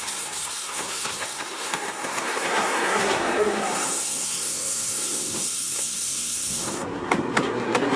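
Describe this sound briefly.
Miniature live-steam locomotives venting steam with a steady hiss, across several cuts.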